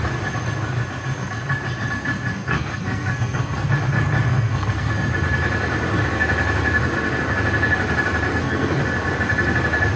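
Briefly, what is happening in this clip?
Outboard motor of a small boat running steadily as it moves through a narrow creek, a continuous low rumble with a steady high whine above it.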